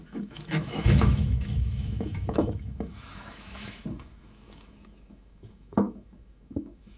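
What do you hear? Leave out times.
Plastic pipe fittings and a metal hose clamp being handled while a non-return valve is pushed onto a macerator toilet's outlet: scattered clicks and knocks.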